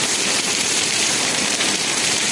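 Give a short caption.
Steady rain falling on a wet cobblestone street.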